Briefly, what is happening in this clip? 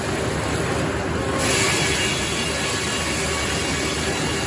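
Circular sawmill head saw running steadily.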